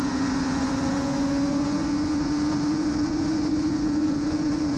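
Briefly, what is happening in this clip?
2017 BMW S1000RR's inline-four engine, with an Akrapovic exhaust, running hard at high revs.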